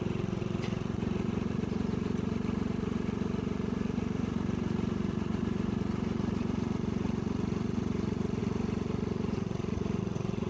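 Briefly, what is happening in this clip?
Honda 10.5 hp engine of a log splitter running steadily, driving the hydraulic pump. Its note changes briefly a few times as the rams work.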